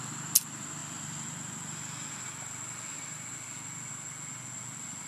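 Steady low background rumble with a thin, steady high-pitched whine above it, and a single sharp click a little under half a second in.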